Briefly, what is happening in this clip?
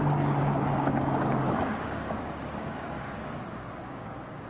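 Peugeot RCZ R's turbocharged 1.6-litre four-cylinder engine running as the coupé drives past at town speed, with tyre noise.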